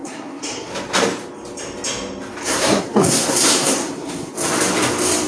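Metal knocks and scrapes from work on a steel stair railing, in short irregular bursts, with one sharp knock about three seconds in.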